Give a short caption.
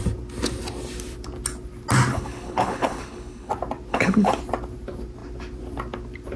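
Plastic LEGO pieces being handled and snapped together.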